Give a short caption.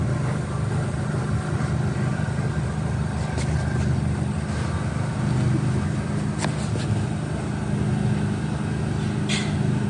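Steady low hum of a running motor, with a few short clicks.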